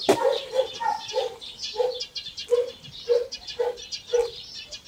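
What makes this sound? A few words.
animal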